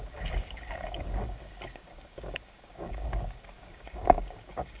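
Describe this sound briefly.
Muffled underwater sound picked up by a camera mounted on a speargun: a low, uneven water rush as the freediver swims.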